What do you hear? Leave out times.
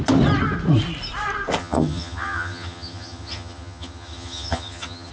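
Birds calling repeatedly, short crow-like caws.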